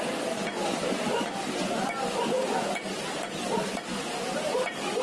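Heavy curved knife chopping a chicken on a wooden block: about seven short, sharp strikes at uneven intervals, over steady market background noise and faint voices.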